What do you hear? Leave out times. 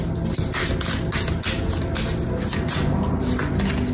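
A tarot deck being shuffled by hand: a run of irregular light card clicks and slaps.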